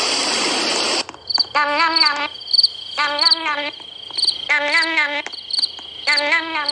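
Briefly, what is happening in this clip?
Game ambience.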